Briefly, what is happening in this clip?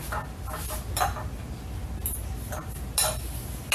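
Metal spoon and fork tossing leafy greens in a ceramic plate: irregular clinks and light scrapes of cutlery against the plate, the loudest ones ringing sharply.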